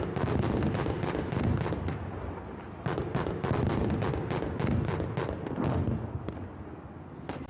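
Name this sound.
gunfire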